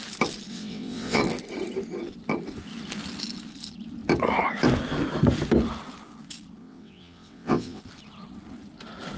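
Scattered clicks, knocks and rustles as a lure is worked out of a northern pike's mouth in a rubber-mesh landing net, with a sharp knock a little past halfway.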